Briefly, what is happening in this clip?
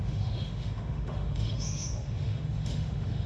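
Small cage finches chirping: many short, high chirps and quick rising twitters.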